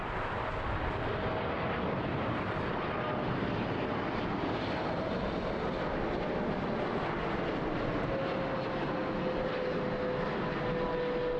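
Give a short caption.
Jet engines of Boeing 777 airliners.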